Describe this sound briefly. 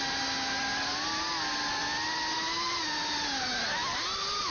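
GEPRC Cinelog35 FPV drone's motors and propellers buzzing, heard through the onboard camera's microphone over a constant hiss of air.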